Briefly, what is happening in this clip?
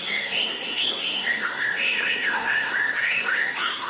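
White-rumped shama singing a fast, varied run of short whistled notes that slide up and down, stepping lower in pitch as the run goes on, over a steady rush of water.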